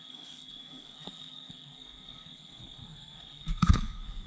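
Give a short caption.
Steady high-pitched chirring of crickets, with a few faint clicks.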